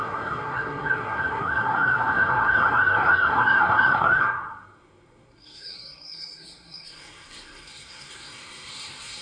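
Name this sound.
applause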